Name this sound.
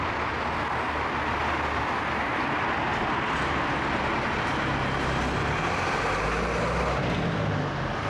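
traffic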